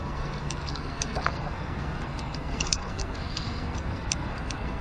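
Fishing reel ticking, about two sharp clicks a second, while a hooked fish is played close to a kayak, over a steady low rumble.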